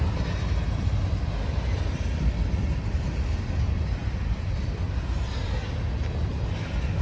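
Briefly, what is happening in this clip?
Empty covered hopper cars of a freight train rolling past: a steady low rumble of steel wheels on the rails.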